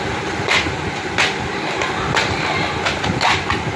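About six sharp clicks and taps as wrapped chocolates and a plastic tub are handled over a cut-glass tray, over a steady low background rumble.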